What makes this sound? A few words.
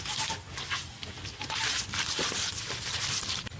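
mud plaster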